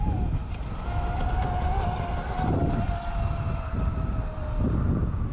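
Brushless electric motor of an RC speedboat (Rocket 3660 1800kv on 6S) whining at speed, a steady high whine that sags slightly in pitch and fades near the end. Heavy wind noise on the microphone runs under it.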